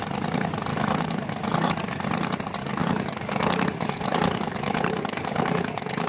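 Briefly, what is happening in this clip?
Drag-race car engines at a strip.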